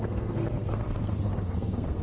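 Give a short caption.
Kawasaki Ninja 250 carburettor model's parallel-twin engine running at a steady cruise while the bike is ridden, its pitch and level holding even.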